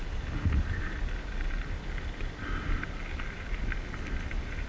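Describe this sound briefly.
Steady low rumble of wind and tyres on a bicycle's action camera riding along a tarmac path, with a few knocks and rattles from the bike.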